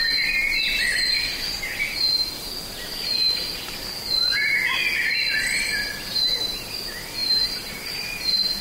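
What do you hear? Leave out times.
Outdoor nature ambience.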